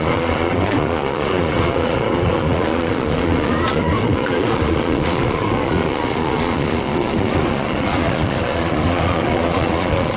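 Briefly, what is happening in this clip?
Horse carousel turning, its drive and platform giving a steady rumble and rattle with scattered light clicks.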